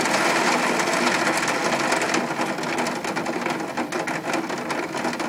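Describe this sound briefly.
Heavy rain falling steadily, an even dense hiss at a constant level.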